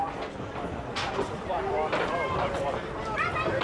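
Other people talking at a moderate distance over a steady crowd and outdoor background, with a couple of brief knocks.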